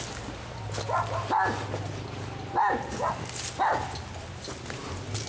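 A small dog barking: a string of short, sharp barks about a second apart.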